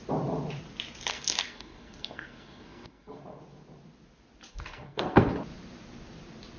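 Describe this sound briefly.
Soft reclaimed clay being handled by hand: slabs pulled off a plaster batt, torn apart and set down.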